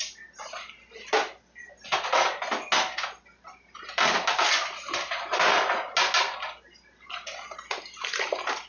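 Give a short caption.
Dishes being hand-washed in a sink of soapy water: water sloshing and swishing as things are scrubbed, with scattered knocks and clinks of dishes.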